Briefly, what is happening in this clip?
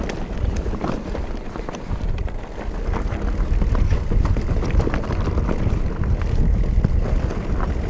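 Wind buffeting the microphone in a loud, steady low rumble, with frequent short knocks and rattles from a mountain bike riding over rough trail.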